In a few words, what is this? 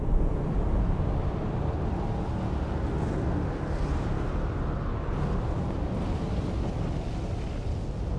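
wind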